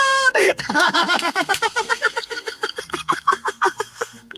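A person laughing: a long run of quick, high-pitched 'ha' pulses that thins out and stops near the end, right after a drawn-out spoken vowel in the first half-second.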